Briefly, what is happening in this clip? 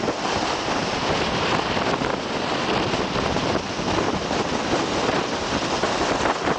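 Wind blowing across the microphone over the steady rush of surf breaking on a rocky shore.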